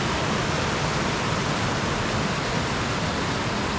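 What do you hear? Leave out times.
Rapids rushing over rocks, a loud steady rush of water.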